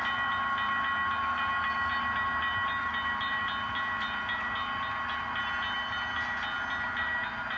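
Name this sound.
model train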